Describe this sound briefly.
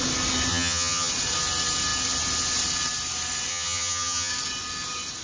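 Double-sided wood planer planing rough timber boards: a loud, steady run of cutterheads and motor with a hiss of flying chips.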